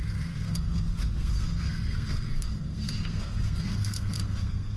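Spinning reel being wound in against a hooked redfin: scattered faint clicks from the reel, a few in quick succession about four seconds in, over a steady low hum.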